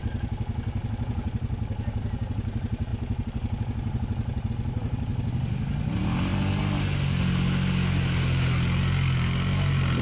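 Single-cylinder Honda ATV engine idling with a steady chug, then revved up about five and a half seconds in and held at higher revs for several seconds before dropping back near the end.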